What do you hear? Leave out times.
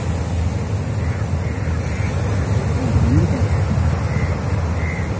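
Steady wind on the microphone over water washing against a rocky breakwater.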